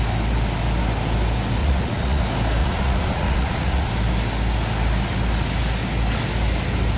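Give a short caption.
Sand-slurry pumping machinery running steadily with a deep drone, mixed with the rush and splash of water jets washing sand into slurry in a barge hold.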